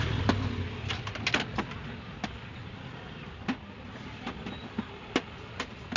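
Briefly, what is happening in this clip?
Plastic clips of an LED TV's front bezel clicking into place as the frame is pressed onto the panel.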